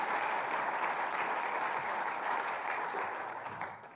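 Audience applauding, a dense patter of hand claps that fades away near the end.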